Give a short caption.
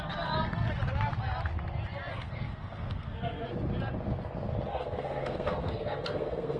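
Indistinct voices of players and spectators talking and calling out at a softball field.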